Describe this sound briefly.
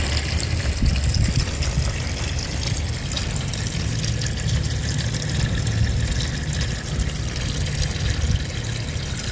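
A steady stream of liquid pouring out of an emptied vehicle gas tank and splashing into a shallow plastic tub.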